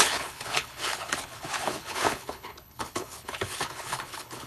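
A small packaging box being opened and handled by hand: irregular rustling, scraping and crinkling of packaging.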